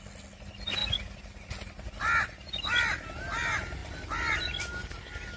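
A crow cawing, five short calls well under a second apart. A thin steady high tone comes in near the end, over a faint low rumble.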